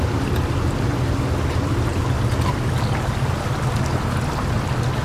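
Hot oil in a commercial deep fryer sizzling and bubbling steadily as batter-coated chicken pieces fry, with a steady low hum underneath.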